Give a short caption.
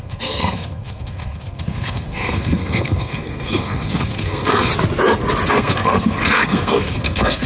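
A golden retriever panting and sniffing with its nose in the snow.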